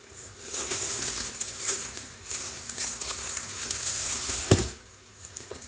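Clear plastic packaging bag crinkling and rustling as it is handled, with one sharp thump about four and a half seconds in, then a few fainter rustles.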